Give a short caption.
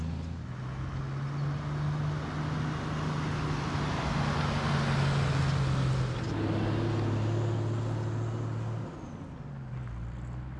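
A few faint clicks and knocks.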